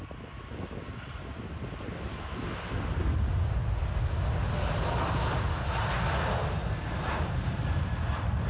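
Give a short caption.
Emirates Airbus A380's four jet engines at takeoff thrust during lift-off and climb-out.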